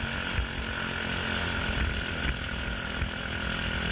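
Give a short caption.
Briggs & Stratton LO206 single-cylinder four-stroke kart engine running at racing speed, heard from the driver's seat; its pitch rises and falls gently.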